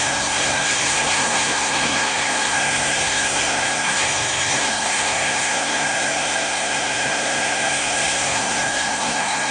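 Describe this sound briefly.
Handheld hair dryer blowing steadily on a wet ink wash on paper: an even rushing of air with a thin steady whine, the hiss swelling and easing slightly as the dryer is moved over the sheet.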